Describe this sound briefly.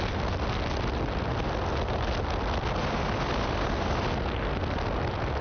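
Steady wind noise buffeting the microphone while riding an ADV 150 scooter at about 80 km/h, with the scooter's running and road noise mixed underneath.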